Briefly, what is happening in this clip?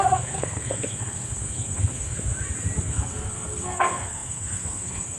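Gamefowl roosters crowing.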